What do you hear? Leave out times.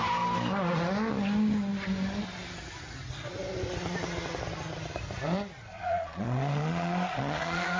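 Rally car engine held at high revs while the car spins donuts, its wheels spinning with tyre squeal.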